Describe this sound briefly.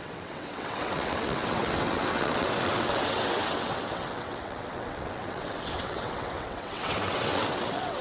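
Sea surf breaking on a sandy shore.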